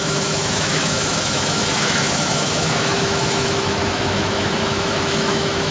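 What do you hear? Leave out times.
Steady running noise of a wood sanding line for chair parts: machine motors and dust-extraction suction with a constant hum. A few short sharp knocks stand out over it.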